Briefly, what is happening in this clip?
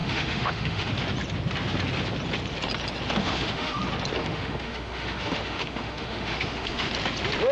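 Horses moving on a dirt trail: an uneven run of soft hoof clops and tack clicks over a steady film-soundtrack hiss.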